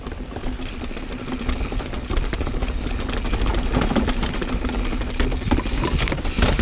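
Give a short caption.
Mountain bike riding fast down a wet trail: heavy wind rumble on the microphone and tyre noise on dirt, with sharp knocks and rattles from the bike over bumps.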